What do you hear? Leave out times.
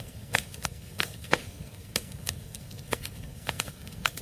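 Wood fire crackling in a fireplace: irregular sharp pops and snaps from the burning logs over a low steady rumble.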